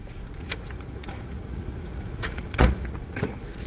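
Small clicks and rustles of someone moving in and out of a car, then one loud, heavy thump about three quarters of the way through: a car door being shut.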